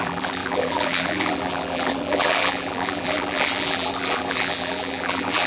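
Whey splashing and trickling onto a granite counter as a cloth-wrapped ball of fresh cheese curd is squeezed by hand, with a few light knocks.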